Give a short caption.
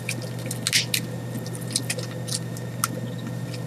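Dehydrated giant water bug's dry shell and legs crackling and snapping as fingers pull the legs off and pry the shell apart: irregular sharp clicks.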